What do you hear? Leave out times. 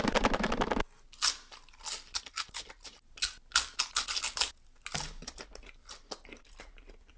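Hot Doritos coated in cheese sauce being bitten and chewed.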